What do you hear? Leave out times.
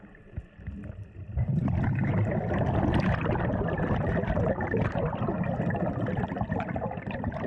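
Water sloshing and gurgling around the camera, rising and falling in loud spells.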